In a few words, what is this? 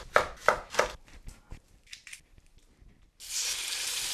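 frying food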